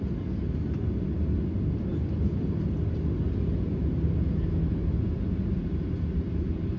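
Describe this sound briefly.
Boeing 737-800 cabin noise: the CFM56 engines' steady low drone and rumble.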